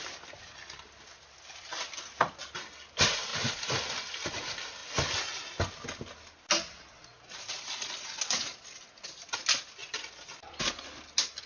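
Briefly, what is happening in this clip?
Branches rustling and snapping, with crunching dry leaves and footsteps on rock: many irregular sharp cracks over a rough, rustling hiss.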